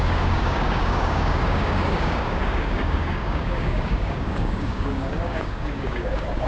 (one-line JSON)
{"title": "Ascolto il tuo cuore, città. I listen to your heart, city. Chapter CLXIV - Sunday transect NW in Torino in the time of COVID19: Soundwalk", "date": "2021-03-28 03:00:00", "description": "\"Sunday transect NW in Torino in the time of COVID19\": Soundwalk\nChapter CLXIV of Ascolto il tuo cuore, città. I listen to your heart, city\nSunday, March 28st 2021. One way walk to a borderline “far destination”: a transect direction NorthFirst day of summer hour on 2021. One year and eighteen days after emergency disposition due to the epidemic of COVID19.\nStart at 2:22 p.m. end at 3:33 p.m. duration of recording 01:11:10.\nThe entire path is associated with a synchronized GPS track recorded in the (kmz, kml, gpx) files downloadable here:", "latitude": "45.06", "longitude": "7.67", "altitude": "245", "timezone": "Europe/Rome"}